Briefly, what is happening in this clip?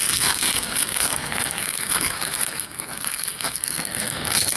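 Thin clear plastic bags and bubble wrap crinkling and crackling in the hands as a coin is unwrapped, a continuous run of small sharp crackles.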